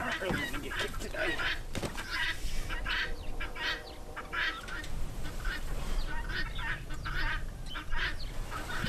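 Farm fowl calling in a steady string of short, honking calls, a few each second.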